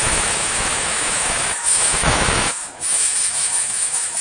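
A loud, steady hiss with some low rumble beneath it, breaking off briefly about two and a half seconds in.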